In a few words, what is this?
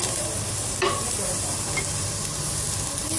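grilling meat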